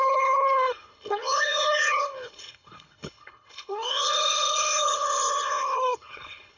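Kitten meowing: four meows with short pauses between them, the third a long drawn-out one of about two seconds, the last beginning near the end.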